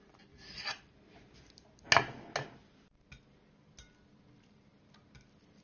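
A few sharp clicks and knocks from a knife and meat being handled on a stone cutting board and a plate. The loudest knock comes about two seconds in, with another just after it. Faint ticks follow over low room tone.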